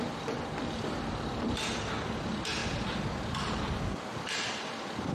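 Five evenly spaced hammer blows on metal, about one a second, each with a short ring, from steel work on a construction site. Under them runs a low rumble of site machinery that stops about three and a half seconds in.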